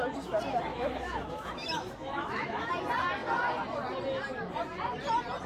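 Indistinct voices chattering, with no other clear sound.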